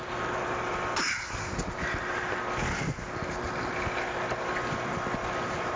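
Flexible tubing rubbing and scraping as it is forced by hand onto a small water pump's outlet, with a sharper scrape about half a second in and another near the end. Under it runs a steady machinery hum and rush.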